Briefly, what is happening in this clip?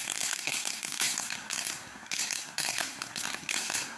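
Ground fountain firework spraying sparks with dense, rapid crackling that comes in surges, broken by a few brief lulls.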